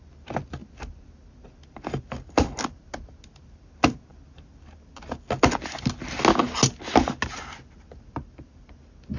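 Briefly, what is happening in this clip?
Small cardboard box handled on a table while its sealing sticker is picked and cut at with scissors: scattered sharp clicks and taps, with a couple of short scraping rustles.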